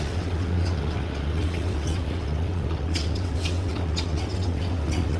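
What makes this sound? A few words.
hum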